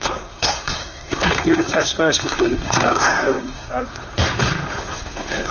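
A handful of sharp knocks and thuds, spaced irregularly, as battery string trimmers are thrown over a wooden fence and land in long grass. Short vocal exclamations fall between them.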